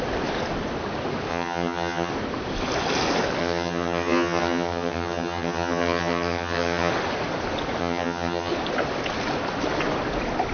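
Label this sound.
river rapids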